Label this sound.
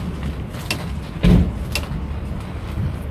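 drive shaft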